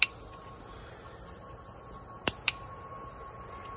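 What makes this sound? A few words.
clicks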